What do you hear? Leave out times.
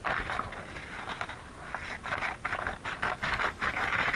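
Brown kraft paper bag crinkling and rustling as it is handled and its edges trimmed, a dense, irregular run of crackles throughout.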